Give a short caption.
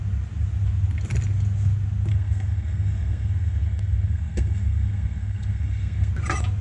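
Steady low rumble of kitchen background noise, with a few scattered metallic clinks and scrapes as a knife pushes chopped green onion into a stainless steel bowl.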